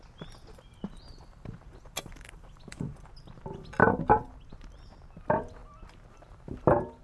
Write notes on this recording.
walk in the opposite direction